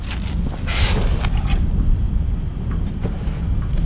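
Low, steady outdoor background rumble, with a brief hissing rustle about half a second in and a few faint clicks.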